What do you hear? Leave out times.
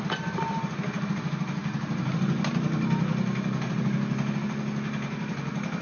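Yamaha NMAX 155's single-cylinder four-stroke engine, freshly bored up to 63 mm, idling steadily with a fast even pulse.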